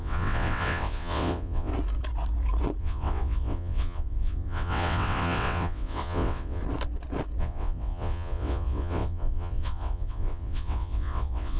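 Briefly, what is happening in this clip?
Close-miked biting and chewing of fluffy white frost ice: dense, crackling crunches throughout, with a few louder bites along the way, over a steady low hum.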